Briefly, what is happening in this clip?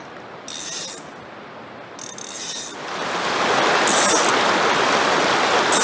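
Creek water rushing over rocks.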